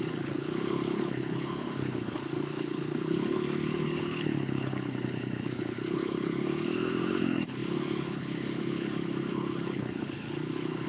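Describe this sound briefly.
Dirt bike engine running on a rocky trail, its pitch shifting with the throttle.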